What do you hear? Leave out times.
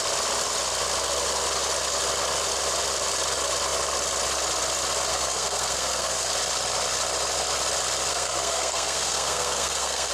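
John Deere tractor's engine running steadily under load, driving a front-mounted Teamco Snowblast snowblower as it throws deep snow: a low engine drone under a steady rushing hiss.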